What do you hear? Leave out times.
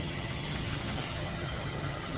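Fishing boat's engine running steadily, a constant low rumble under a hiss of wind and water.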